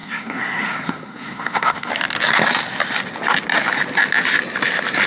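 Clear plastic toy packaging crinkling and tearing as hands pull it open. Irregular crackles start about two seconds in, with one sharp click near the middle.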